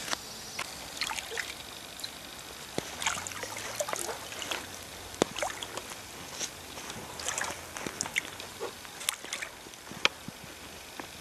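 Cold lake water sloshing and splashing in small irregular splashes as a man wades in up to his waist.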